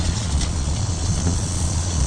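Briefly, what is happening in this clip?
Outdoor ambience: a steady low rumble under a high, thin insect buzz.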